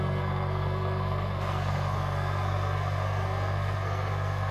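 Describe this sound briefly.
Massey Ferguson 260's turbo diesel engine running steadily while the tractor pulls a 16-plate disc harrow through the soil.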